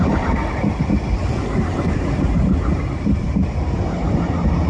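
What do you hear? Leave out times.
Tram passing close by on snowy track.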